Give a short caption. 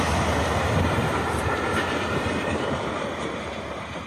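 Freight train of covered wagons rolling past at close range, the wheels running over the rails with a clatter.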